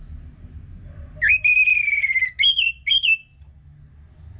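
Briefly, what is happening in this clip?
Orange-headed thrush singing.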